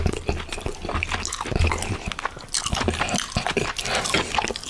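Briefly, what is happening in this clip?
Close-miked open-mouth chewing and lip smacking as a baked chicken quarter is bitten and the meat torn off. Dense, irregular wet clicks and small crunches.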